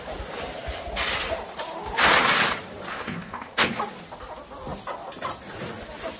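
Cattle feed being scooped and poured from a bin, heard as two short rushes of grain about a second apart, the second the louder, followed by a sharp knock of the scoop or bin about three and a half seconds in, with hens clucking.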